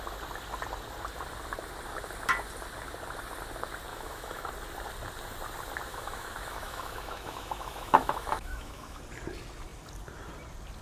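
Sliced potatoes deep-frying in hot oil in a disco pan, the oil bubbling and crackling steadily, with a short knock about seven and a half seconds in.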